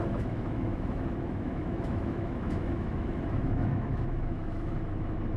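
Hino Poncho (SDG-HX9JLCE) small bus running, its diesel engine and road noise steady, with a few light rattles and a slight swell about three and a half seconds in.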